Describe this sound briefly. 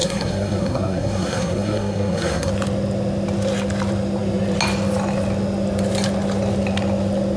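Salad being tossed with a silicone spatula in a ceramic bowl: soft scrapes and light clicks against the bowl.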